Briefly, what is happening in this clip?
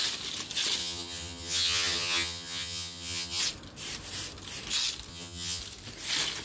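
A broom sweeping dry fallen mango leaves across concrete and dirt ground.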